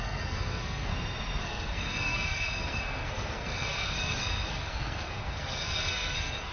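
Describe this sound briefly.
Freight train rolling past: a steady rumble with high, held wheel squeal tones.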